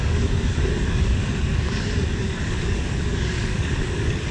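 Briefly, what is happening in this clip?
Wind buffeting the microphone.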